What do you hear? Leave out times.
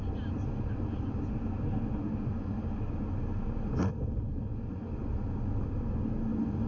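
Steady low rumble of a car's engine and tyres on a wet, slushy road, heard from inside the cabin.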